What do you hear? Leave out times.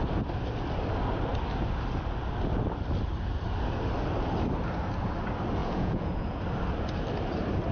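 Road traffic heard from a moving road bike: cars and motorbikes running along the highway, with wind rushing over the microphone.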